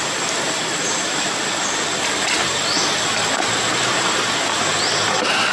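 Outdoor ambience with a steady high-pitched insect drone, broken by a few faint clicks, two short rising chirps, and a brief, slightly louder cluster of sounds about five seconds in.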